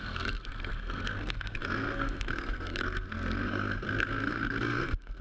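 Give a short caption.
Racing quad ATV's engine revving up and down over and over as it is ridden hard around a dirt motocross track, heard through a helmet-mounted GoPro Hero 3, with sharp knocks here and there.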